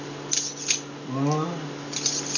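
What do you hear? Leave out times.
Cleaning rod pushing a dry cloth patch through the chambers of a revolver cylinder.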